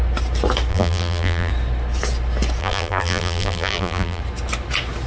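Hardcover picture book being handled and its pages turned: scattered light paper rustles and soft clicks and taps, over a low steady hum.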